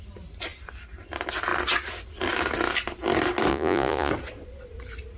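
Page of a hardcover picture book being lifted and turned by hand: paper rustling and sliding, loudest about three and a half seconds in.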